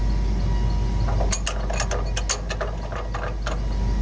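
Pinion yoke on a Shuttlewagon's drive axle rocked and turned by hand, giving a quick run of metallic clicks and clunks as the pinion takes up its play, checked against tolerance and judged about within spec. A steady low mechanical rumble runs underneath.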